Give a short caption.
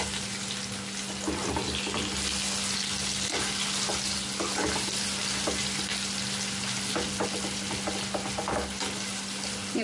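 Gongura chutney frying in oil in a kadai, sizzling while a slotted steel spoon stirs and scrapes it, with scattered clinks of the spoon on the pan.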